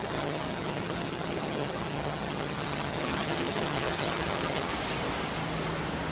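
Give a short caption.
Steady rushing noise of waves along a sea wall, even throughout with no distinct events.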